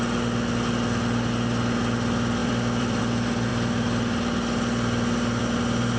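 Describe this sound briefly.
Long 2360 tractor's 45 hp Uzina diesel engine running steadily.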